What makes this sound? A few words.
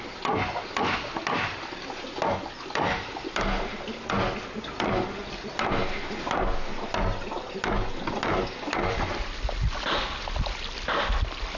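mallet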